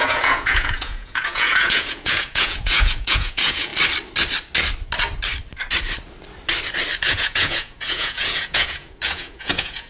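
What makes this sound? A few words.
trowel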